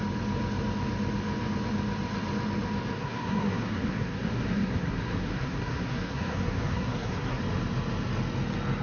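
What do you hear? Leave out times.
A turbocharged Mitsubishi 4G63 inline-four being started for the first time after an intake manifold conversion.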